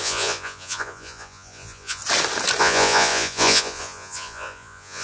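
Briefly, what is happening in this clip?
A dekopon (Hallabong) mandarin being pulled apart by hand and eaten: wet tearing of the thick peel, pith and segments, and chewing. It comes in a few short bursts.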